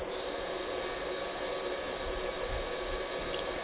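Low, steady hiss of background noise with a few faint steady tones, in a pause between speech.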